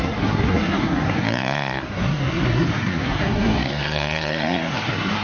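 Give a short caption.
Motocross dirt bike engines revving hard, rising and falling in pitch as the riders open and close the throttle and shift gears.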